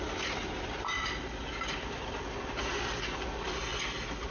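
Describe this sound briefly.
Pillar drill press running and its bit drilling into a small metal part, with a steady motor hum and irregular clicks and scrapes of metal cutting.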